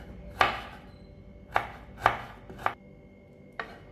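Kitchen knife slicing shallots on a wooden cutting board: about seven sharp knocks of the blade on the board at an uneven pace.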